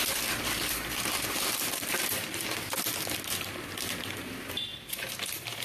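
Clear plastic packing bag crinkling and rustling as hands turn it over and handle it.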